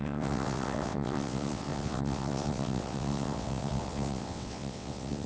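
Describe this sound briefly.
Rolling thunder rumble fading away.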